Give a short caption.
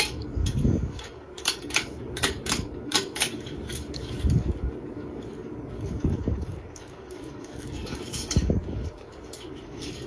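Hampton Bay Genoa ceiling fan running with its blades spinning, a steady low motor hum, overlaid by sharp metallic clicks and rattles as a hand works at its brass switch housing.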